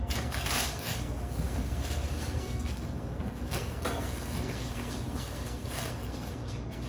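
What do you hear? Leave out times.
Plastic cling wrap crinkling and rustling as it is peeled off a chilled log of rolled puff pastry. It comes as scattered soft crackles.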